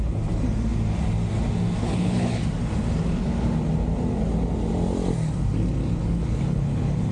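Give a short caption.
Diesel engine of a JAC truck running, heard from inside the cab, its note rising and falling several times as the truck pulls along at low speed.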